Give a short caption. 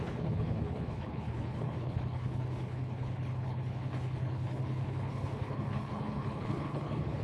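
Bus diesel engine, a Cummins ISL9 inline-six in a NABI 40-SFW transit bus, heard aboard.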